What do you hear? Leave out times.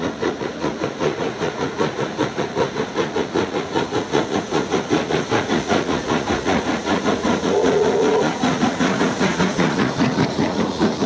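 NSWGR C35 class 4-6-0 steam locomotive 3526 working a passenger train towards the listener and passing close: its fast, even exhaust beats grow steadily louder as it nears.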